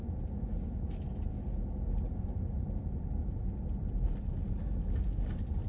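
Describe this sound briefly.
Steady road and engine noise heard from inside a car cabin with the windows up, while driving along a paved highway: a low, even rumble of tyres and engine.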